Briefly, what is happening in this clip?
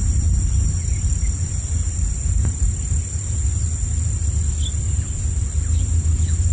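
Steady, high-pitched insect chorus droning over a swampy marsh.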